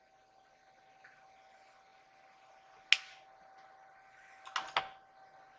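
Small clicks of makeup items being handled: one sharp click about three seconds in, then a quick cluster of clicks about a second and a half later, over a faint steady electrical whine.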